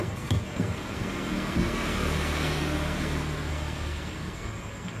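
Handling noise from a flat-screen TV being turned around on the bench. There is a sharp knock a little under half a second in and a few smaller knocks, then a low rumbling scrape lasting about two seconds.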